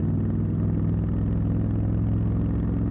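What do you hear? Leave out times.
Triumph Scrambler 1200 XC's 1200 cc parallel-twin engine running as the bike rides through city traffic, heard raw from the rider's position.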